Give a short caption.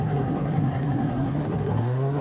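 Ford 302 V8 on an engine stand, running loud with no exhaust pipes, straight out of the manifolds, just after a hot restart. It runs steadily.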